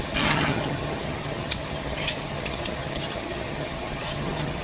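Small metal parts and a hand tool being handled while a rod on a tube loading box is set in place and tightened: a brief scrape about half a second in, then about half a dozen light, sharp clicks at uneven intervals.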